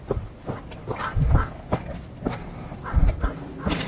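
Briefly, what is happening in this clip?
Footsteps scuffing and striking on a rocky trail in a steady series of short sharp steps, with a hiker's breathing between them.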